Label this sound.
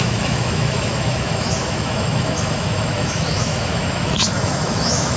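ambience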